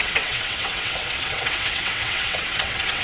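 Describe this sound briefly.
Chopped tomatoes and aromatics sizzling in a wok on a gas burner while being stirred with a wooden spatula. There are sharp clicks of the spatula against the pan now and then.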